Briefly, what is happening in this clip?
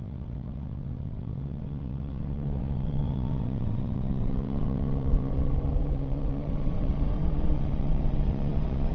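Yamaha Tracer 9 GT's 890 cc three-cylinder engine heard from the bike itself.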